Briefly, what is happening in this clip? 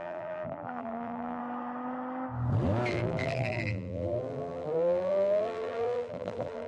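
BMW M6 V10 engines, some breathing through Eisenmann race exhausts, accelerating and revving hard in several short clips cut together, the engine pitch climbing and dropping again and again.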